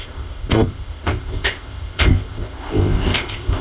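A few soft thumps and knocks, about a second in, past two seconds, and twice near the end, with light rustling in between, as things are moved about on a bed.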